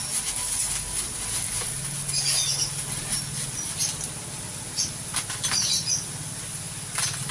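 Plastic wrapping on a courier parcel crinkling and rustling in short scattered crackles as it is handled. A steady low hum runs underneath.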